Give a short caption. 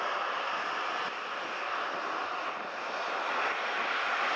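Jet engines of a Lufthansa Boeing 737 on final approach, running steadily as the airliner comes in low, touches down and rolls along the runway.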